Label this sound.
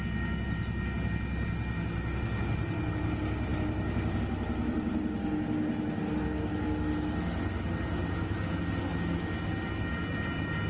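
freight train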